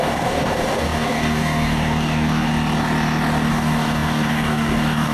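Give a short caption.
CFMOTO CFORCE 600 ATV's single-cylinder, liquid-cooled engine running steadily under way.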